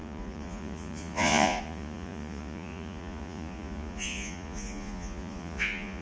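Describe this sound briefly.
An egg being broken open by hand over a plastic mixing bowl.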